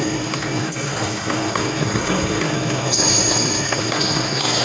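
Table tennis rally: the plastic ball clicking sharply off the paddles and table a handful of times, the loudest hits about three seconds in, over a steady low hum.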